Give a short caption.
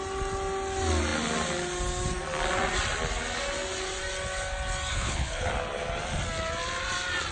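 SAB Goblin 500 Sport electric RC helicopter in flight: the whine of its rotors and motor slides down and back up in pitch again and again as it passes and turns, with a low rumble underneath.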